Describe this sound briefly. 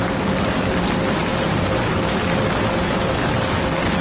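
Steady rain falling, an even hiss of drops with no let-up, with a faint steady tone held underneath it.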